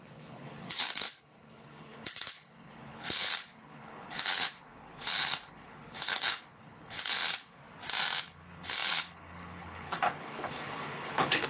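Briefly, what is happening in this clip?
MIG welder stitch-welding a steel patch panel.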